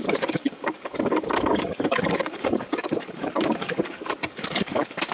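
Irregular clicking and clanking of hand tools and bolts against the steel frame of a sawmill, with many short knocks at uneven spacing.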